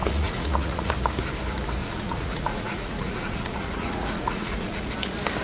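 Stylus writing on a pen tablet: faint scattered taps and short scratches as handwriting is written, over a steady low hum.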